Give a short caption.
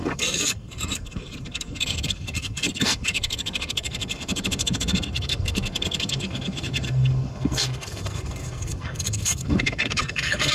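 Hand work with bolt hardware on a plastic traction board: 3/8-inch bolts, fender washers and nuts scraping, clicking and clinking as they are fitted through the board's holes. A steady low rumble runs underneath.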